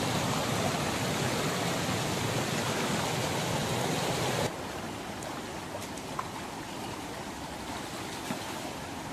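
Small river's water rushing steadily. About halfway through it drops suddenly to a quieter rush, with a few faint clicks after.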